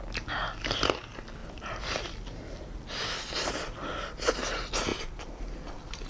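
Crunching and chewing of a crispy breaded fried chicken cutlet, bitten into and chewed in about four bursts of crunch roughly a second apart.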